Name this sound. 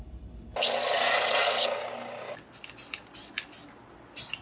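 spray can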